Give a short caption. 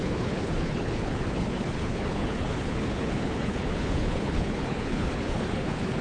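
Ocean surf breaking on a beach.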